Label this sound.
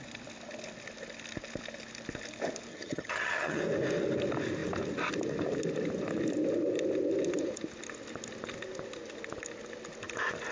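water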